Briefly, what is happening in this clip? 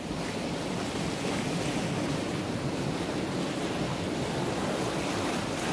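Sea waves washing in and breaking against large shore boulders.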